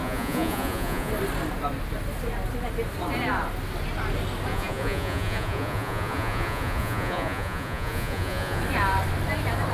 Línyí St, Zhongzheng District - Traditional markets